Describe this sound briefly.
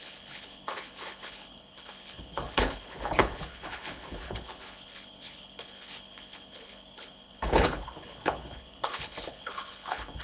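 A dish brush scrubbing patent leather high heels in a plastic bowl of soapy water: irregular scratchy brushing strokes and wet sloshing, with occasional sharp knocks.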